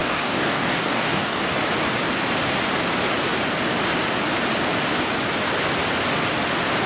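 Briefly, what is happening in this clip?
Mountain creek rushing in whitewater rapids over and between large boulders: a loud, steady rush of water.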